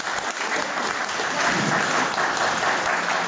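Audience applauding, a roomful of hands clapping, growing a little louder about one and a half seconds in.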